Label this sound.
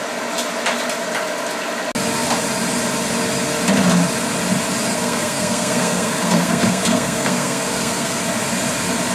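machine hum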